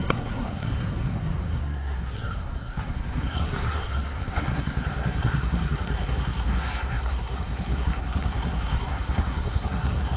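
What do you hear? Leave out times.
Royal Enfield Continental GT 650's 650 cc parallel-twin running through an open Red Rooster Performance aftermarket exhaust while riding.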